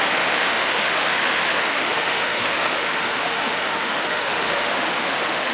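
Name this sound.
rain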